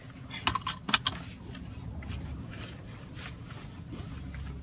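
Car seat belt being pulled across and buckled: a few sharp metallic clicks about a second in as the latch plate snaps into the buckle, over a low steady hum.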